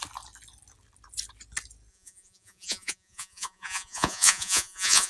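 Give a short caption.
Sticky green glitter slime being pulled, pressed and squeezed by hand, giving off irregular wet crackling and clicking in bursts.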